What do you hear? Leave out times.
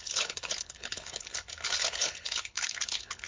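Packaging being handled.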